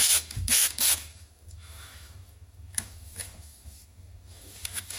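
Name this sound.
spray bottle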